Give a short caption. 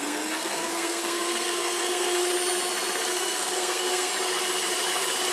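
Electric stand mixer running at speed.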